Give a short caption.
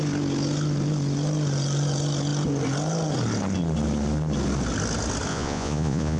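Open 4x4 off-roader's engine running under load as it drives through a shallow river, with water splashing and spraying.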